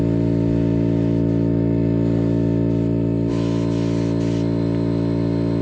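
A machine running at a constant speed with a steady, unchanging hum. A faint hiss joins it about halfway through.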